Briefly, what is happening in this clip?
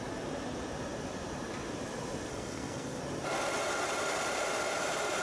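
Hair-styling noise: a steady whooshing blower sound from hair dryers in use.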